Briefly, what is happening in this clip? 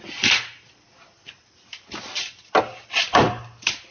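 Chopping.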